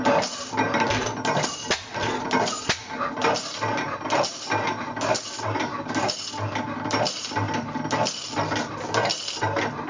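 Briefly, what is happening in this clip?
1898 Deutz petroleum stationary engine running.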